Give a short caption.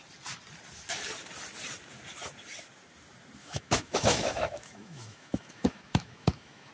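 Nylon tent fabric and a stuffed sleeping-bag sack rustling and scuffing as they are handled.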